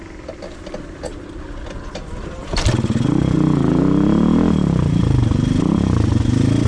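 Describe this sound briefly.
Off-road dirt bike engine running and revving up and down while riding a rough trail, with some rattle from the bike.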